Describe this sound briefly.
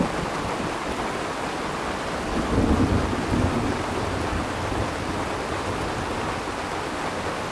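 Steady rain of a thunderstorm.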